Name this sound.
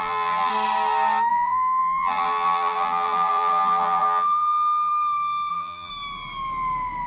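fire truck siren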